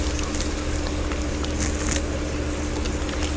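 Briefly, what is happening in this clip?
Water splashing and dripping with plastic crinkling as fish are scooped out of a plastic transport bag with a hand net, over a steady low hum.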